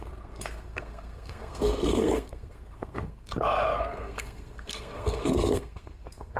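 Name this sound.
slurping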